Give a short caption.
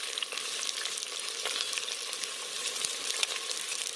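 Fresh chopped onions sizzling in hot oil in a cast iron potjie pot: a steady frying hiss with many small crackling pops.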